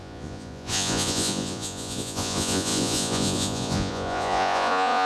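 A rapid run of thuds and knocks from a gymnast's sprinting run-up and take-off and landing on a double mini-trampoline. It starts about half a second in and ends shortly before the last second, when a single voice-like tone is held.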